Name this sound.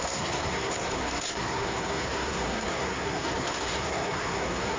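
cooking food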